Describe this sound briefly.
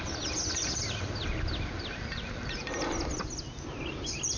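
Birds singing, a rapid series of short falling chirps repeating throughout, over a low steady rumble.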